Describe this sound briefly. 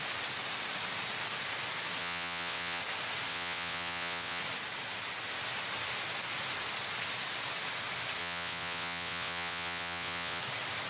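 Heavy rain falling steadily onto waterlogged bare earth and puddles, an even, unbroken wash of sound.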